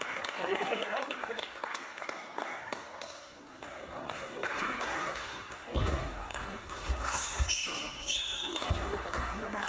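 Table tennis balls clicking against tables and bats in a sports hall, scattered sharp clicks over a bed of indistinct voices. A few short high squeaks come about seven to eight seconds in.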